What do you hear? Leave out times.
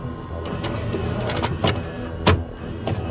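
A small electric motor whirring steadily.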